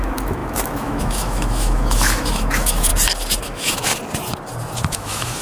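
Rustling and scraping handling noise, with many scattered clicks, as gloved hands work two phones. A low hum underneath stops about three and a half seconds in.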